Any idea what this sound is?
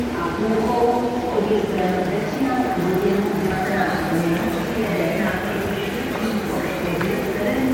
Soundscapes > Urban
Prague - Praha central station
Enregistrement gare de Prague / recording at Praha central station. Summer 2024
Announcement, Gare, Railway, Station, Train